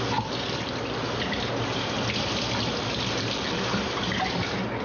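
A tap running steadily, cold water pouring over a marine engine thermostat to cool it so it closes back up, the last step of testing that the thermostat works.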